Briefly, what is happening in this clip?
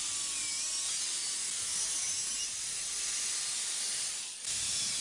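Angle grinder with a cut-off disc cutting into the housing of a cordless impact driver: a loud, continuous grinding with a whine that wavers in pitch as the disc bites.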